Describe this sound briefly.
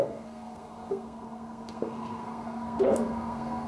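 Cylinder head being shifted and seated onto a Chevy 350 V8 block over its locating dowels.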